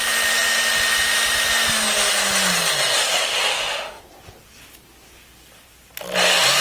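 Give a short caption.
Corded electric drill running in a bench jig, spinning a small metal rod that is being polished with a micro-mesh sanding cloth.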